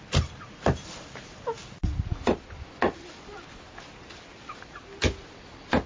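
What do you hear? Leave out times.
A knife chopping a heap of fresh greens against a wooden block, sharp strikes in quick runs with pauses between. Hens cluck softly among the strikes.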